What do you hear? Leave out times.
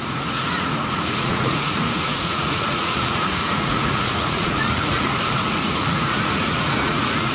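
Motorboat running at speed across open water: a steady noise of engine, hull on the water and wind on the microphone, with a steady high whine underneath.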